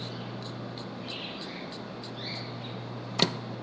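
Chalk pastel scraped on a paper towel in short, repeated scratchy strokes, with one sharp click about three and a half seconds in.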